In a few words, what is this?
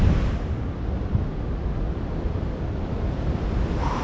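ocean surf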